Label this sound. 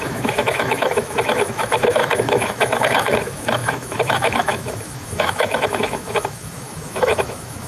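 camera trolley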